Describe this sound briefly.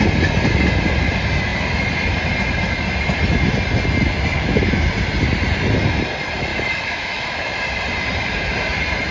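Freight train of hopper wagons and gondola cars rolling past close by: a steady rumble of steel wheels on rail with the clickety-clack of wheels over rail joints and a faint high squeal.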